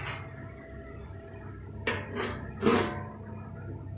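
Steel utensils clattering: a steel plate being handled and set as a lid over a steel kadhai, with four sharp metallic knocks, the loudest about three seconds in. A steady low hum runs underneath.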